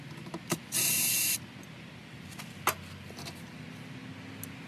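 DeWalt brushless cordless drill/driver running in one short whirring burst about a second in, driving out a screw from an RV door latch, with a few sharp clicks of metal parts being handled and a low steady hum underneath.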